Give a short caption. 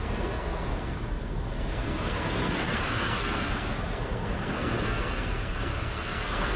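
Sea waves washing onto the shore.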